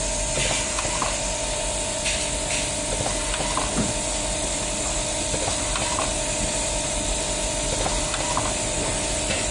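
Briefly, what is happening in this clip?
Automatic nylon cable tie tying machine running with a steady hiss and a two-tone hum.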